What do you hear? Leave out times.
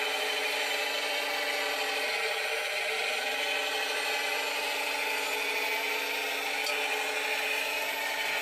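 Radio-controlled scale model Caterpillar 966 wheel loader running, its small motors and gears giving a steady whirring grind. The pitch dips briefly several times as the machine changes speed while grading.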